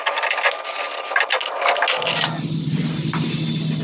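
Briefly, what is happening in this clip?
Exhaust tailpipe and band clamp being handled and fitted by gloved hands: a quick, irregular run of metal clicks, taps and scrapes.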